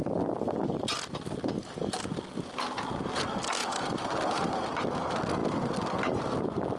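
Fairmont railroad speeder rolling along the track: a steady rumble of steel wheels on the rails, with sharp clicks and clanks at irregular intervals.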